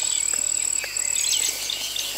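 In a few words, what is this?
birds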